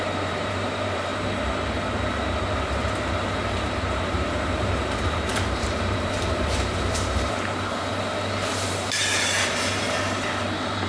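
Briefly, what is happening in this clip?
Hot stock poured into a paella pan of fried rice.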